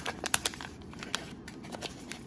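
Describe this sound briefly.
Cellophane wrapper of a Panini Prizm trading-card cello pack crinkling and tearing as it is opened, with cards being handled. The rustles come in short clusters.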